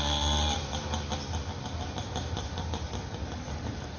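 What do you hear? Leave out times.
Suzuki Max 100 two-stroke motorcycle being ridden past.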